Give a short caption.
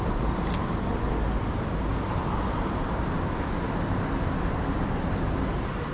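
Steady city-street traffic noise, cars and the general hum of the road, with a few short clicks scattered through it.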